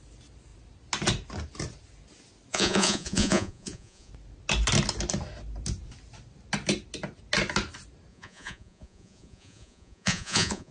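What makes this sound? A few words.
toy blocks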